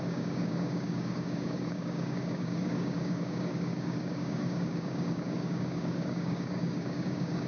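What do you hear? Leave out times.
A Boeing B-17G Flying Fortress's Wright R-1820 Cyclone nine-cylinder radial engines running steadily during a ground warm-up, propellers turning. It is a loud, even drone with a deep hum and no change in speed.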